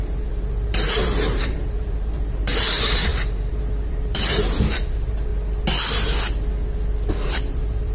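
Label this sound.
whisk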